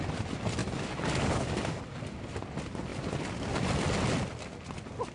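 Tent fabric flapping and snapping hard in strong gusts of wind, with the wind rushing over the tent. The gusts surge about a second in and again around three and a half seconds in.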